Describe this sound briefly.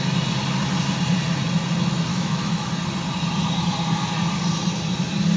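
Boeing 747-8i jet engines running steadily at taxi power: a continuous low hum under a rushing jet noise that swells and fades slowly.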